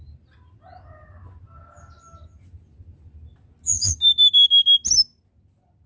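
Male hill blue flycatcher singing one short, loud, high-pitched phrase about three and a half seconds in: a sharp opening note, then a fast run of repeated whistled notes on one steady pitch, ending in another sharp note.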